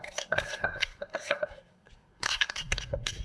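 Wooden pestle lightly pounding tomatoes in a clay som tam mortar, a quick run of knocks at about four a second, with a spoon turning the mix. The pounding pauses about one and a half seconds in, then comes another short run of knocks.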